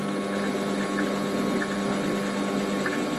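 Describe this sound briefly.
Warco WM180 mini lathe running in reverse with the half nut engaged, winding the carriage back along the freshly cut thread without cutting: a steady whine of motor and gears with a few faint ticks.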